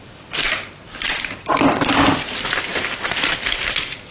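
Cut flower stems and leafy greenery rustling and crackling in the hands as a bouquet is bound, in irregular handling noises, loudest about two seconds in.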